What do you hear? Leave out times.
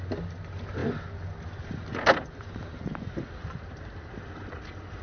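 Steady low hum of a boat engine running, with two short sharp noises.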